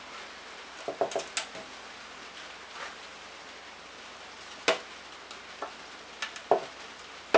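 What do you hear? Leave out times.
Scattered light clicks and scrapes of a pick and fingers working old, hardened rubber seals out of the grooves of a Hummer H3 valve cover. The clicks come singly.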